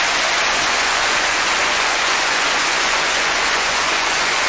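Studio audience applauding, a dense steady clapping.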